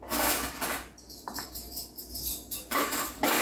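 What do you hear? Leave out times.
Dishes and cutlery being handled: a string of separate clinks and knocks of a saucepan, ceramic bowls and metal spoons.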